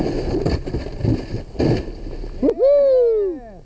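Rough scraping and rustling with a few harder knocks as a whitewater kayak seal-launches, sliding down the snowy bank into the river. The noise stops abruptly about two-thirds of the way through, followed by one long whooping cheer that rises and falls.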